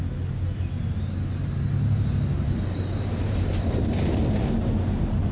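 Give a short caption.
A car driving past on the road.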